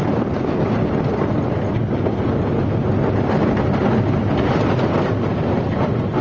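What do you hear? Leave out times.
Zierer Force Two steel roller coaster train running, heard from on board: a steady rumble and clatter of its wheels on the track, with wind buffeting the microphone.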